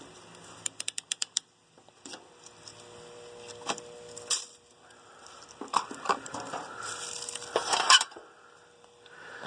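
Handling noises on the sheet-metal cabinet of a heat pump's outdoor unit: a quick run of about eight clicks, then scattered knocks and a spell of rustling, under a faint steady hum.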